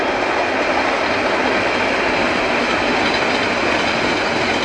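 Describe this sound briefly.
London Underground train running along the track: a steady rumble of wheels on rail that slowly fades.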